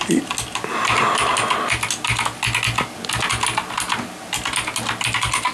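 Typing on a computer keyboard: quick, uneven runs of keystrokes with a short lull a little past the middle.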